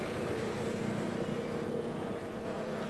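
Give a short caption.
A medium truck's diesel engine running steadily as the truck passes close by and pulls away, with car traffic following behind it.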